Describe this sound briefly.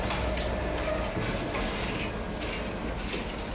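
Two coupled diesel locomotives, a CC 206 and a D301 shunter, rolling slowly past: a steady low engine rumble with scattered clanks and clicks from the wheels and running gear.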